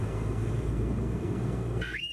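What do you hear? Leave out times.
Crew member's whistle blown in two signals to the river boat's driver for docking.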